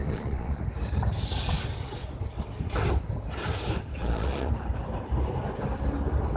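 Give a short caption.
Vehicle engine running.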